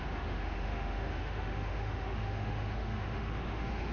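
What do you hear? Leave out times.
Road noise from beneath a moving lorry, heard by a camera mounted on its chassis: tyre roar, rushing air and a low engine drone run steadily, with the drone shifting in strength now and then and one brief click late on.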